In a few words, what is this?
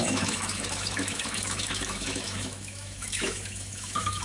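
water tap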